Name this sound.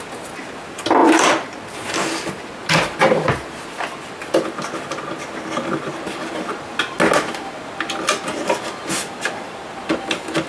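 cordless screwdriver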